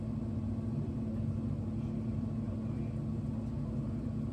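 Steady low machine hum with one constant pitch and an even rumble under it, unchanging throughout.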